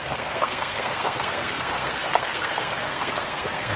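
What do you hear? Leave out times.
A river running steadily.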